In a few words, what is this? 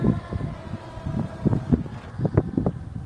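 children's voices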